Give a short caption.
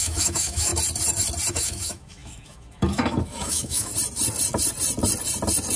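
Hand wire brush scrubbing surface rust off a steel knife blade in rapid back-and-forth strokes.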